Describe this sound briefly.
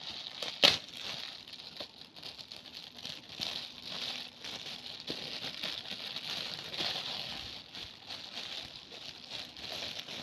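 Shiny metallic foil gift wrap crinkling and crackling as it is pulled open by hand.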